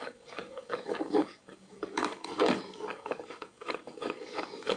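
Small screwdriver backing screws out of a plastic RC transmitter case, with scattered clicks, scrapes and creaks of hard plastic being handled. Two sharper clicks come about halfway through.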